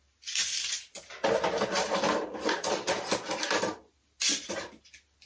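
Plastic fidget toys clattering and rattling as they are rummaged out of a drawer, in two stretches of dense clicking, then a single knock about four and a half seconds in.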